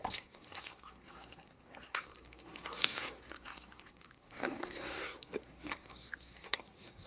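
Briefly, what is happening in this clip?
Close-miked mouth sounds of eating chicken adobo by hand: chewing, wet lip smacks and occasional crunches, mixed with fingertips picking scraps off a tray. They come as scattered sharp clicks and short crackles.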